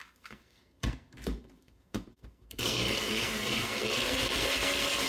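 NutriBullet personal blender crushing ice. A few knocks as the ice-filled cup is handled and set on the motor base, then about three seconds in the motor starts and runs loud and steady, grinding the ice.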